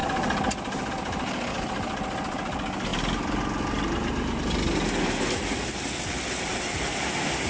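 TAFE farm tractor's diesel engine idling steadily, just after being started.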